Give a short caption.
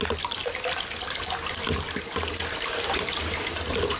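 Water trickling steadily, with many small scattered drips.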